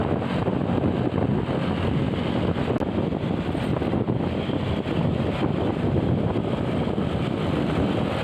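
Steady wind rush on the microphone of a moving vehicle, mixed with road and traffic noise.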